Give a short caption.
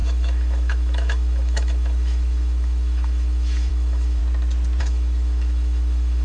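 Scattered light clicks and clinks of airsoft gearbox gears being dropped onto their metal bushings in a bare metal gearbox shell and handled.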